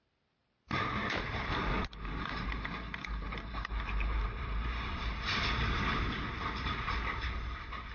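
Demolition explosive charges detonating about half a second in: a sudden, very loud blast, then a continuous deep rumble with scattered sharp cracks as the structure bursts into fire and debris, slowly dying away over the last few seconds.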